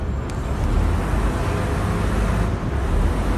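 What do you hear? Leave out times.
Steady low rumble of a river car ferry's engine running, heard from on deck.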